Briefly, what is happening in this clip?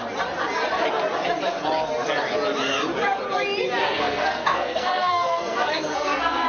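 Many people talking at once at a crowded party.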